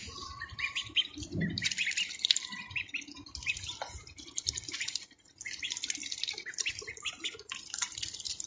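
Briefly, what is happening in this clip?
Domestic ducklings dabbling their bills in a shallow tub of water: soft, faint splashing and dripping, with a few quiet peeps.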